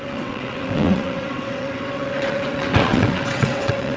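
Leather-cutting clicker press in a shoe factory: a steady machine hum with a thin whine, a sharp knock about a second in and a cluster of knocks near the end as the press cuts through leather.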